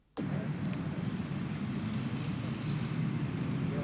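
A steady low rumble of background noise on an old field recording, picking up suddenly after a brief silent gap at the very start, with faint voices in it.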